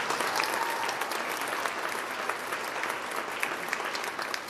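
Audience applauding, many hands clapping at once; it holds steady and eases slightly near the end.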